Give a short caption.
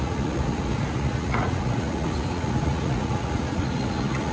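Anderson PTP-3013 CNC point-to-point boring machine running in a woodworking factory: a steady mechanical noise.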